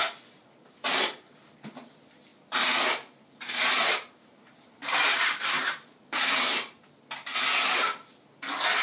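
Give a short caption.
Trowel scraping thinset mortar, scooping it from the bucket and spreading it across the back of a tile, in about fifteen short, irregularly spaced scraping strokes.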